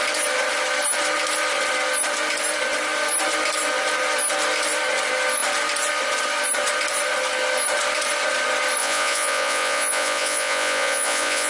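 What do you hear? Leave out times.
YIWEI YFT100 stretcher bar tenoning machine running, a steady mechanical whine from its cutters and motors.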